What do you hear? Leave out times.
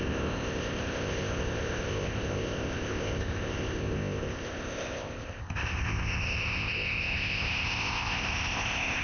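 John Deere 440A log skidder's diesel engine running as the machine drives closer, growing steadily louder.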